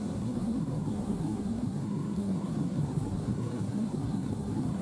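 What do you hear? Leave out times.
Steady low drone of engines and rushing air inside the cabin of a Boeing 757-200 descending on final approach with flaps extended.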